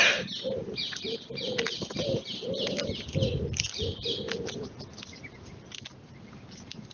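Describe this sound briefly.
Woodland birds calling.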